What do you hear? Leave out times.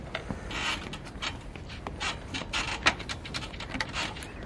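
Irregular scuffs, rustles and light clicks of people shuffling on a dirt track and climbing onto a parked motorcycle.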